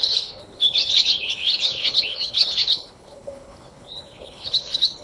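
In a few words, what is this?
birds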